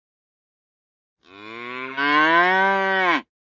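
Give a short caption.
Cattle mooing: two long calls.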